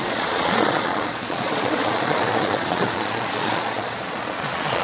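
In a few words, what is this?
waves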